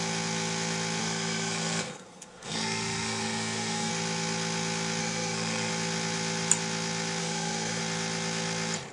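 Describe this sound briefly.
Electric suction pump for follicle aspiration, running with a steady motor hum.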